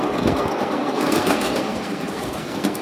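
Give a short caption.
1/8-scale ride-on miniature train rolling along the track, heard from aboard: a steady rolling rumble of small steel wheels on steel rail, with frequent irregular clicks and a faint steady hum.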